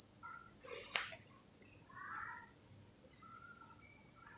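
Steady high-pitched trill of crickets in the background, with a few faint short calls around two seconds in and a single soft click about a second in.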